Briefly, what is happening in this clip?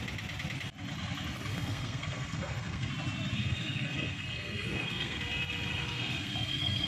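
Street traffic in a jam, with motorbike, scooter and car engines running and people's voices in the background. Now and then short, steady, high-pitched beeps, like vehicle horns, sound over it.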